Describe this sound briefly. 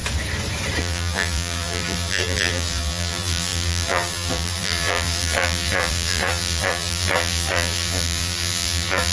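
Chopped onions sizzling in oil in a wok while a metal ladle stirs them, scraping and knocking against the wok.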